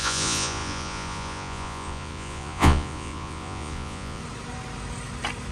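A minivan door slams shut about two and a half seconds in, the loudest sound, over a low steady rumble of the engine idling after being started on a newly fitted battery.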